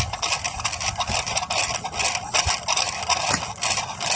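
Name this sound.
cable pulley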